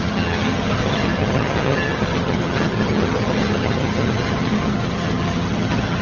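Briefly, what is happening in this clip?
EMD FL9 diesel-electric locomotive pulling slowly past with its train: a steady deep engine rumble under the locomotive bell ringing at an even pace.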